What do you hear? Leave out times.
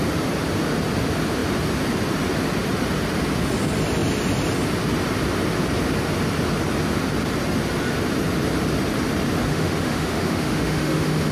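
Steady, loud, even running noise of a Hergen Crescent-former paper machine in operation, its motors, pumps and moving sheet blending into one continuous roar.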